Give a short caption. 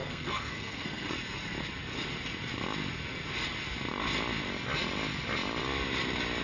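Several motocross dirt bike engines idling and revving together close around the camera bike.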